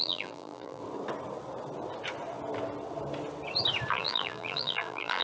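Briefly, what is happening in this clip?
A songbird sings two short phrases of three quick downslurred notes each.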